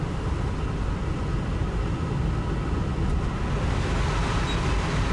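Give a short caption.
A Hitachi 350H hydraulic excavator's diesel engine running under load as it digs and loads a dump truck, with the truck's diesel running alongside.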